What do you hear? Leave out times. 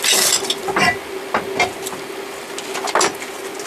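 Workshop handling noises: a scattered run of sharp metallic clicks and clanks as steel parts and hand tools are handled and set down on a bench, over a faint steady hum.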